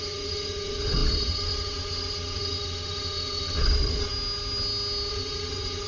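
CNC machine spindle running and cutting a miniature engine block: a steady whine over a low rumble, which swells briefly about a second in and again near four seconds in.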